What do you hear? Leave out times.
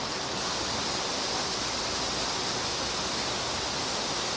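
Steady, even rushing of falling water.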